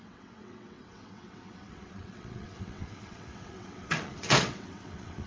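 An oven door opened and a glass baking dish set onto the oven rack: low handling rumble, then two sharp clunks about half a second apart near the end.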